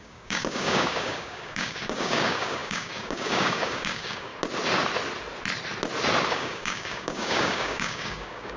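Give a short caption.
Evolution Fireworks 'Polaris', a 25-shot 30 mm consumer firework battery, firing through its shots.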